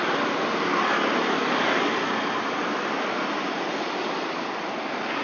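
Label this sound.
road traffic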